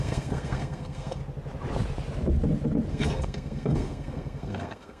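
An engine idling with a steady low hum that cuts off shortly before the end, with a few knocks and clatter over it.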